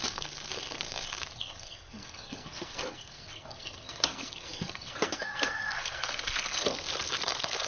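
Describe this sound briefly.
Chickens clucking and calling, over a steady low hum. Light clicks and rustling come from noodles being handled in a metal basin.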